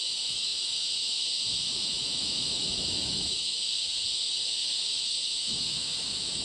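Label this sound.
blowing on fire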